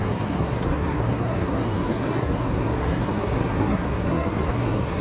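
Steady rushing of fast river water, an even, unbroken hiss with no pitch to it.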